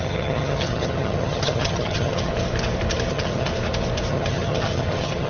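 Soft scattered ticks and light scraping as a flat paintbrush dabs and brushes gloss medium over paper cut-outs on an index card, over a steady low background hum.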